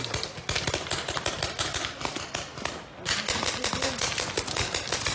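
Paintball markers firing in rapid strings of sharp pops, several a second, with a lull of about a second around the middle before a faster, louder volley.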